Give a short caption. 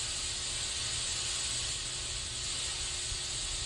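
Aerosol spray can hissing continuously.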